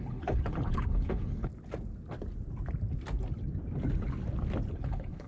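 Wind buffeting the microphone on a small boat at sea: a steady low rumble, with scattered light clicks and knocks.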